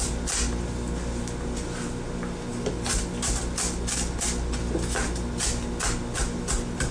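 Knife dicing onions on a cutting board: three quick strikes, a pause of about two seconds, then a steady run of about three strikes a second. A faint steady hum sits underneath.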